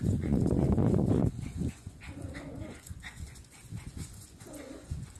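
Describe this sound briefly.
Small dogs vocalising as they play with a cat.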